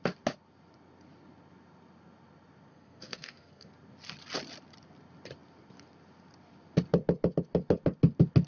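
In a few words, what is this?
ink pad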